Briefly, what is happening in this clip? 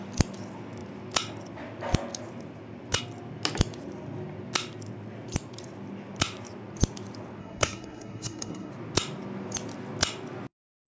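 A retractable pen's push button clicked over and over.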